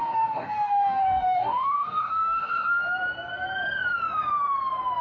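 Sheriff's patrol car siren sounding a slow wail: the pitch slides down, swoops up sharply about one and a half seconds in, climbs slowly and falls again near the end. It is the signal to enter the hunt areas and start the egg hunt.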